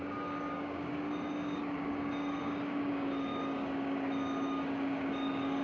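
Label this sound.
motor grader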